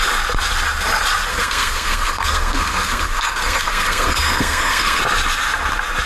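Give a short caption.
Fire hose nozzle spraying water into a burning room: a steady rush and hiss of water, with a few sharp knocks scattered through it.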